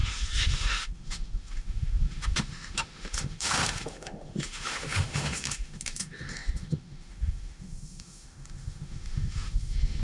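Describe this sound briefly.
Aluminium cooking pots and a pressure-cooker lid clinking, knocking and scraping as they are handled beside an open wood fire.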